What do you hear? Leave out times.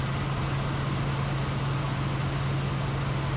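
Light helicopter's engine and rotor in steady cruise, heard from inside the cabin: an even, loud drone with a strong low hum under a wide rush of noise, unchanging throughout.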